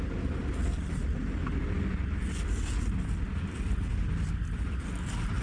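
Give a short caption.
A steady low rumble is the loudest sound, with short scraping and rustling sounds scattered through it as separator sheets are slid between the lead plates of a lead-acid battery cell.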